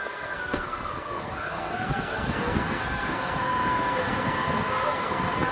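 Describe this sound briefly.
Emergency vehicle siren wailing. The pitch climbs slowly, sinks.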